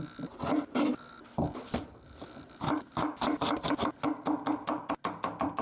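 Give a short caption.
Kitchen knife chopping onion on a cutting board.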